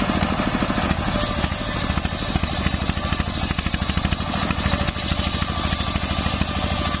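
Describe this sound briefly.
Stationary single-cylinder diesel engine running steadily, driving a large belt-driven circular saw blade on a homemade sawmill table that cuts waru wood.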